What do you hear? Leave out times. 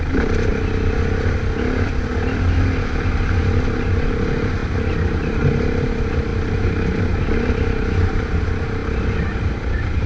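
Trail motorcycle engine running steadily as the bike rides along a rough, rutted track.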